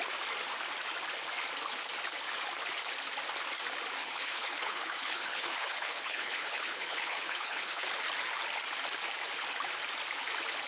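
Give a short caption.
Steady rush of a flowing stream.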